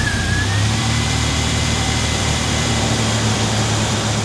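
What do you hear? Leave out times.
An SUV's engine cranked and started.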